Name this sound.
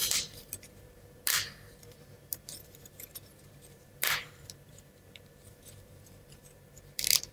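wooden parts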